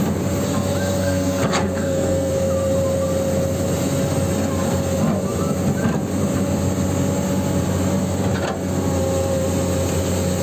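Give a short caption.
Huina 1594 RC excavator working in sand: a steady mechanical drone with a constant whine, broken by a few faint clicks.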